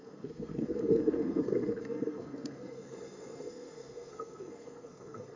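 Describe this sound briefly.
A scuba diver breathing through a regulator underwater: a hiss on each inhale.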